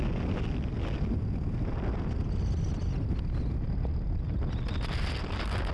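Wind buffeting the microphone of a phone held up through the open sunroof of a moving Tata Nexon, a steady low rumble over the car's road and engine noise.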